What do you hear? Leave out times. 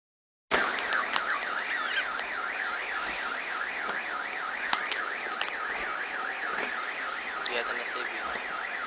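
Aerial fireworks bursting.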